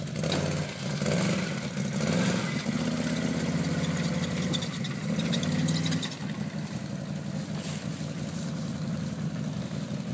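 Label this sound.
ATV engine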